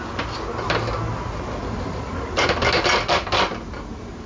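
Hard plastic shoe-rack shelf piece being snapped onto steel poles: a few light clicks, then a quick run of about five sharp clacks and snaps about two and a half seconds in.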